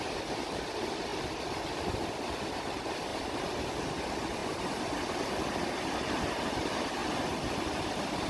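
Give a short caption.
Steady noise of a boat under way, its engine and the water blending into one even sound.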